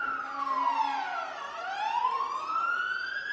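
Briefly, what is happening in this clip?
Fire engine siren wailing.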